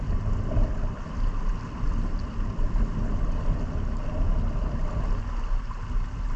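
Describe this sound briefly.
River current flowing over a shallow, rocky riffle: a steady sound of running water.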